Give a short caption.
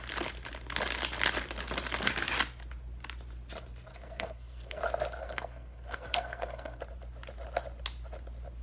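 Fast crinkling and rustling of plastic handled close to the microphone, in dense crackly bursts.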